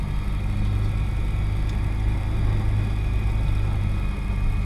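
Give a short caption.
Light aircraft's piston engine running steadily at low power while taxiing, heard from inside the cabin as a continuous low drone.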